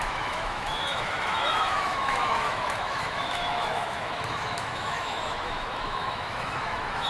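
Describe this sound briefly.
Busy volleyball hall ambience: a steady din of many voices echoing in a large room, with a few sharp volleyball hits and frequent short high-pitched squeaks.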